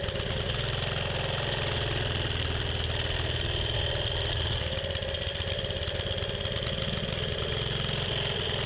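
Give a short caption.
Vintage mini bike's small Briggs & Stratton single-cylinder engine running steadily while riding, easing off briefly a couple of times.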